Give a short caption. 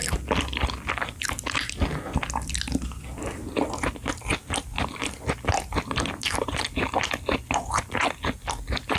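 Close-miked eating of a chocolate choux pastry (cream puff).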